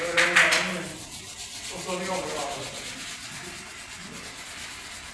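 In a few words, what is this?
rubbing pad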